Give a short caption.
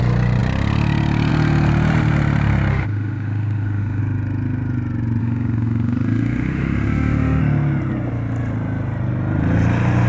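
Yamaha Grizzly ATV engine running as it drives close by, its pitch rising and falling with the throttle.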